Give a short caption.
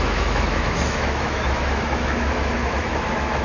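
Heavy diesel earthmoving machinery running steadily: a deep engine rumble with scattered clanks and clicks over it.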